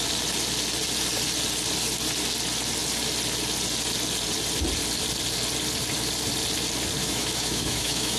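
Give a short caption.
Water boiling hard in a steel pot of potatoes, a steady bubbling.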